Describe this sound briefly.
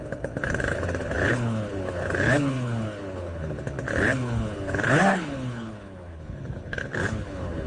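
Yamaha Zuma 50 scooter's Minarelli two-stroke engine, fitted with a TPR 86 kit and an expansion-chamber exhaust, warming up from a cold start. It idles between quick throttle blips, each a short rev that rises and falls.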